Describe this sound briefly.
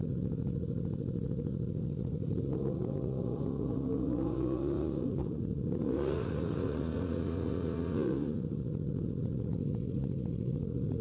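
Sport motorcycles idling side by side, their engines revved in succession.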